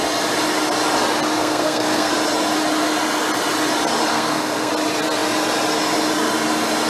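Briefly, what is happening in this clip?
Hoover Turbopower 4000 upright vacuum running steadily over carpet. Its 7-amp motor drives a retrofit 20-blade fan impeller and a soft-nylon CWP brush roll, giving an even rush of air with a steady hum underneath.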